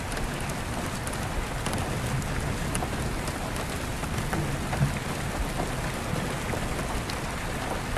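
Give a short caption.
Steady rain drumming on a roof skylight's glass, with many sharp individual drop ticks. Low rumbles of distant thunder swell up now and then.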